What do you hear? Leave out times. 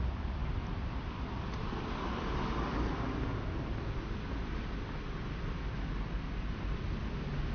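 City street traffic: a steady rumble of cars, with several vehicles swelling up and passing by.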